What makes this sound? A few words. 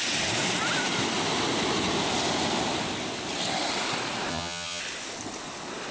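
sea waves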